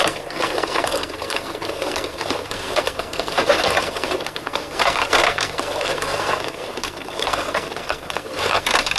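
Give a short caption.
Pola 500 Super Hockey rod table hockey game in play: a rapid, uneven clatter of plastic clicks and rattles from the rods being pushed and spun and the puck striking the figures and boards.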